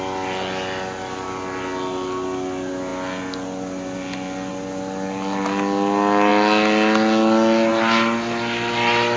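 Radio-controlled model airplane's engine and propeller running in flight, a steady drone that rises in pitch and gets louder about five and a half seconds in.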